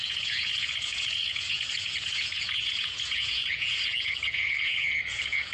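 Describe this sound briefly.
Swiftlet calls: a dense, unbroken chatter of rapid high chirps and twitters. This is the swiftlet lure sound played to draw the birds to a nest house.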